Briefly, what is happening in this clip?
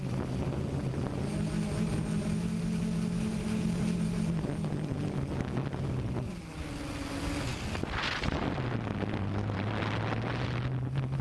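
Multirotor hexacopter's motors and propellers humming, the pitch falling and rising several times as the throttle changes, with gusty wind rushing over the microphone.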